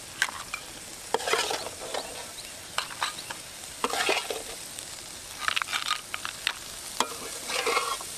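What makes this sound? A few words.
wok stirring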